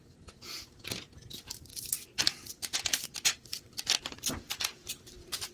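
Small plastic parts of a snack-hat game being handled and snapped together: a busy run of clicks, rattles and rustles, thickest in the middle.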